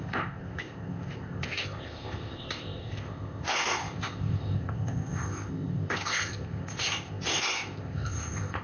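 Steel spoon scraping and tapping against the inside of a round metal tin as crushed biscuit crumbs are spread and pressed into an even pie base. It comes as a handful of short scrapes, the loudest about three and a half and about seven and a half seconds in, over a steady low hum.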